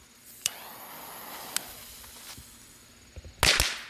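Firecrackers packed into a pumpkin's carved eyes going off one by one: a sharp bang about half a second in, a faint hiss, then two louder bangs in quick succession near the end.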